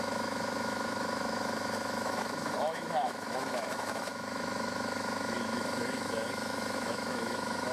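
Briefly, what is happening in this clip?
Air compressor running steadily at a constant pitch to feed a sandblaster, a continuous drone with no change in speed.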